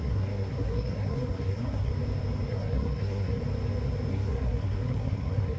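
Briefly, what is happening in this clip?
ATR 72-500's twin turboprop engines and propellers heard from inside the cockpit: a steady, even drone with a deep hum and several held tones.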